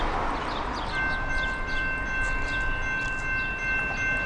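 Diesel locomotive air horn, from a Norfolk Southern GE AC44C6M, sounding one long steady multi-note chord that starts about a second in and is held. The train is approaching but not yet in sight.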